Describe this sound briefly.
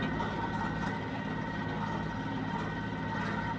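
John Deere 5055D tractor's three-cylinder diesel running steadily under load while driving a John Deere 348 square baler, with a constant high whine over the engine's drone.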